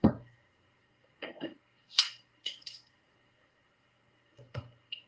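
A stainless steel mixing bowl set down on the counter with a thud, followed by a few short knocks and rustly handling sounds, and a softer thud near the end as a wing goes into the bowl.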